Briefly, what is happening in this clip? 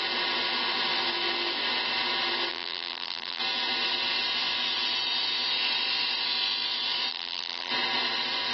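Wood lathe running with a steady motor whine as a hand-held turning tool cuts a small Honduran mahogany ear plug down to its final shape.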